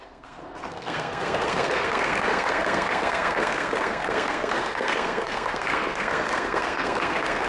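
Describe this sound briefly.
Audience applauding in a recital hall.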